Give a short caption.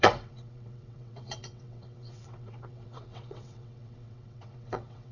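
Scattered metallic clicks and clinks of hand tools working a nut welded onto a broken exhaust stud in a 5.3 aluminium cylinder head.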